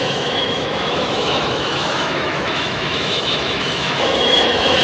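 Boeing 727's three Pratt & Whitney JT8D turbofans at high power as the jet climbs away: a steady jet roar with a high whine, growing louder about four seconds in.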